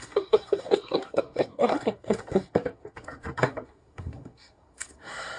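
A woman's light laughter: a quick run of short voiced pulses lasting about four seconds, followed by a soft low thump.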